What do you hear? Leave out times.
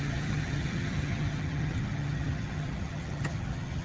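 Steady low rumble of traffic noise under a pickup basketball game, with scattered short knocks of the basketball bouncing on the court and faint players' voices.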